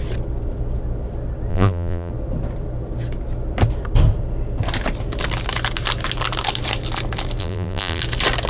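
A trading card pack's wrapper being crinkled and torn open by hand: a few light clicks of cards being handled, then from about halfway in a dense crackling of the wrapper that is loudest near the end.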